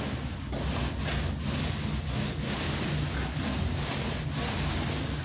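Paint roller on an extension pole rolling wet paint up and down drywall: a steady rubbing swish, with short breaks each time the stroke turns, roughly every half second to a second.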